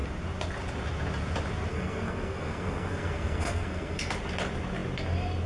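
A steady low background hum, with a few light clicks as scissors work at a small cardboard box to cut it open.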